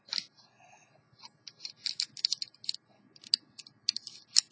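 Plastic LEGO bricks clicking together as pieces are handled and pressed onto a small build: a string of short, irregular clicks.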